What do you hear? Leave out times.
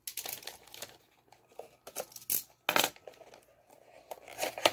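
Small cardboard tea box being opened and handled, with paper tea packets drawn out.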